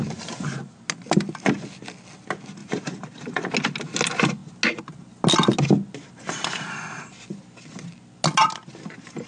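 Wooden pencils clicking and clattering against each other and the desk as a handful is picked up from behind it: irregular sharp knocks and rattles, with a short rustle about seven seconds in.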